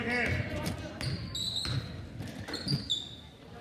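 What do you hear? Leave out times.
Basketball dribbled on a hardwood gym floor, with short high sneaker squeaks and spectators' chatter echoing in the hall.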